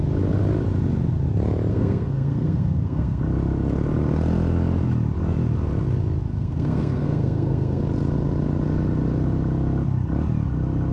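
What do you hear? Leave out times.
Classic motorcycle engine running under way on a rough dirt track, with repeated knocks and clatter as the bike jolts over the bumps.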